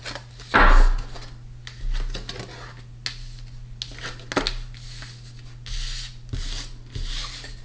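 A tarot deck being handled and shuffled by hand: one sharp knock about half a second in, then light clicks and soft rustling slides of the cards. A steady low hum runs underneath.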